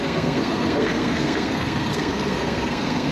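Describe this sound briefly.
Steady street background: a constant hum and hiss of traffic with no single event standing out.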